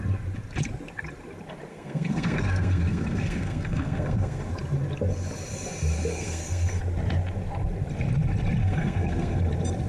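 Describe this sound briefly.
Scuba diver breathing underwater through a regulator.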